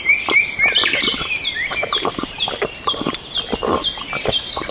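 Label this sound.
cow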